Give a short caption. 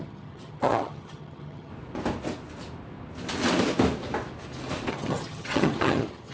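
Cardboard box and packing material being handled and pulled apart while unpacking: irregular rustles, scrapes and knocks.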